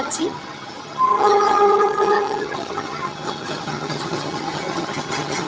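Indian Railways express train passing close by, its coaches rumbling and clattering over the track. About half a second in, a train horn sounds one steady blast of about a second and a half, the loudest sound here.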